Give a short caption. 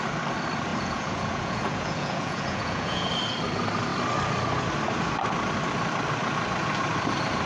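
Steady vehicle noise.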